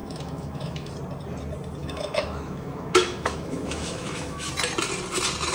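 Small handling sounds of making up baby formula: light clicks of a plastic measuring scoop against the bottle and tin. A sharper click comes about two and a half seconds in, followed by a couple of seconds of scraping rustle as more powder is scooped.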